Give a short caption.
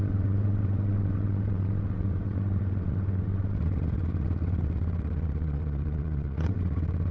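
Harley-Davidson V-twin motorcycle engine under way.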